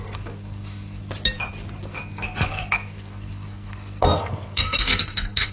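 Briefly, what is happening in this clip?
Cutlery and china dishes clinking and knocking as food is served and eaten at a table, in scattered short clicks, some ringing briefly.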